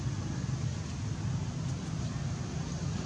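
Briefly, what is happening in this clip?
Steady low rumble of outdoor background noise, with no clear animal call.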